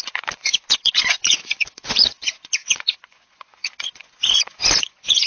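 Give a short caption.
Scattered rustling, scuffing and soft knocks as couch cushions and blankets are pulled about and moved.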